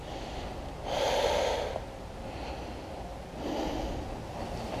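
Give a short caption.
A person breathing out heavily close to the microphone.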